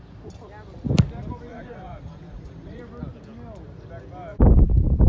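Two sharp thumps of footballs being kicked on the field, the second louder, over faint distant voices. About four and a half seconds in, a loud rush of wind noise on the microphone starts suddenly.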